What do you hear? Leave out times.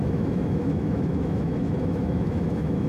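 Jet airliner cabin noise in flight: the steady, even rush of engines and airflow heard from a window seat, strongest in the low range, with a faint steady high whine.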